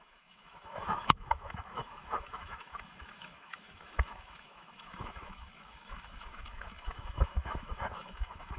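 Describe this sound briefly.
Mountain bike riding over a rough trail.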